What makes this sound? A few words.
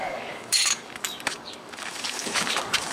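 ratchet wrench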